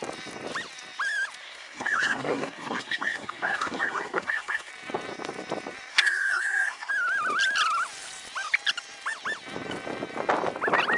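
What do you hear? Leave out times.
Animal calls: many short, high calls with wavering, gliding pitch, coming in clusters.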